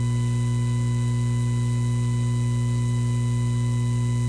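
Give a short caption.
Steady electrical mains hum in the audio feed, with faint high-pitched tones above it. It stays unchanged throughout, and nothing else is heard.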